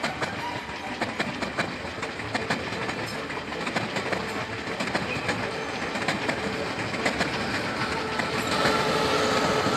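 Passenger train coaches rolling past, wheels clacking steadily over the rail joints. The sound grows louder about eight and a half seconds in.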